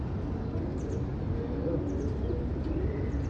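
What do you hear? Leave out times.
Domestic pigeons cooing in a wire cage, with soft low coos coming on and off, and a few faint high chirps.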